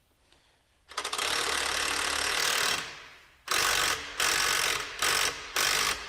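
Impact wrench run in one long burst that winds down on release, then pulsed in about eight short bursts in quick succession, drawing a part up to take up the tension on a V belt.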